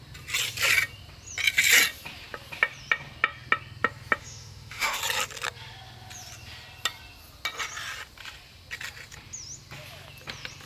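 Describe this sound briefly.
Irregular clicks, knocks and scrapes of hands working with hard objects.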